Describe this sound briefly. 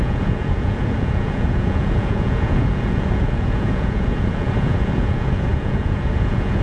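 Steady aircraft interior noise of an Airbus A321 on final approach: engine and airflow noise, strongest in the low range, with a faint steady high-pitched hum over it.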